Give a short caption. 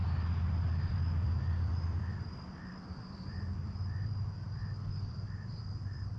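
Insects trilling steadily at a high pitch.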